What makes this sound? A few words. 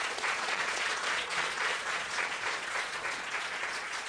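applause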